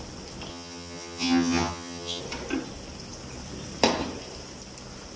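Plantain flower vadais frying in oil with a steady sizzle, while a metal spatula scrapes and clicks against the pan as they are turned. A sharp knock of the spatula on the pan about four seconds in is the loudest sound.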